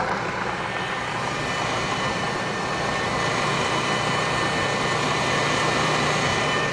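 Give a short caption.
Food processor motor running steadily, grinding fresh cranberries fine.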